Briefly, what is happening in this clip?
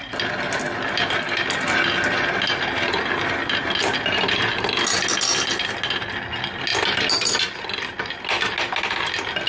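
Glass marbles rolling down the winding grooves of a wooden HABA slope marble run: a continuous rolling rattle over the wood, dotted with sharp clicks and a few louder clacks as the marbles strike the curved groove walls.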